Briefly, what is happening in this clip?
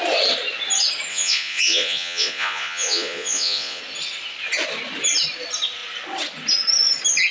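Small birds chirping over and over, over the short squirts of milk from a cow's teats, milked by hand into a steel bucket.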